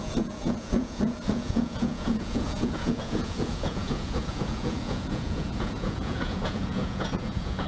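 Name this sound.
steam train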